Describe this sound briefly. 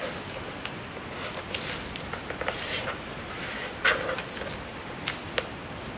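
A strip of printer paper being folded and creased by hand on a tabletop: scattered rustles, fingers scraping along the folds and light taps.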